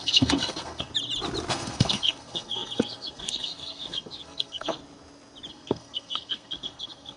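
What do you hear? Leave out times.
A brooder full of chicks about a week to ten days old (Barred Rocks, Silver Laced Wyandottes, Blue Copper Marans and ISA Browns) peeping constantly in rapid high chirps.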